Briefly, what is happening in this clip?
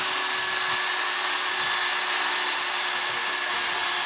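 A handheld power tool running steadily and cutting into an alileng (top shell) to open it into a horn, its whine shifting slightly in pitch as the load changes, with a gritty grinding noise over it.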